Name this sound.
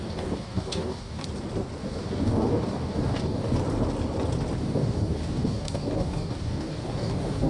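thunderstorm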